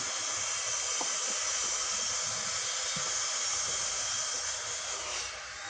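A steady rushing hiss that eases off about five and a half seconds in, with a few faint knocks of concrete pavers being handled and stacked.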